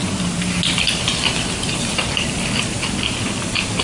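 Chewing and biting into fried popcorn shrimp, heard as soft, scattered mouth clicks and smacks, one a little louder about a second in.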